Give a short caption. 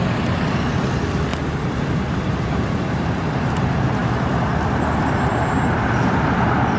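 Emergency vehicles on the road.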